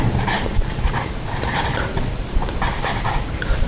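A pen writing on a sheet of paper, making faint, irregular strokes as a couple of words are written out.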